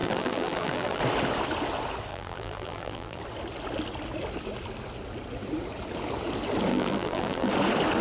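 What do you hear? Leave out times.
Seawater washing and sloshing against the rocks of a stone seawall.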